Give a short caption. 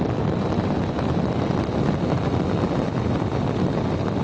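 RC model airplane's engine and propeller running steadily in flight, mixed with heavy wind rush on the onboard camera's microphone, with a faint steady high whine above.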